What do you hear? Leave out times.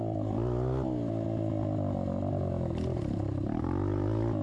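Honda CRF150F's single-cylinder four-stroke engine with its exhaust baffle removed, revving up and down continuously as the throttle is opened and closed.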